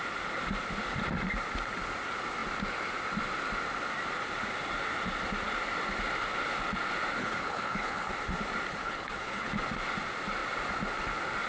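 White-water rapids rushing around an inflatable raft, a steady hiss broken by irregular dull low thumps, the strongest about one and a half seconds in.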